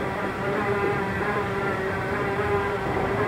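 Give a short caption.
A housefly buzzing in flight around a room: a continuous wing drone whose pitch wavers slightly as it moves, over quiet room tone.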